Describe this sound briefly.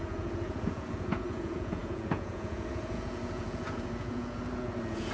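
Doosan excavator's diesel engine running steadily, its pitch shifting slightly as the hydraulics take load, with a few sharp knocks from the bucket as it digs and unloads soil.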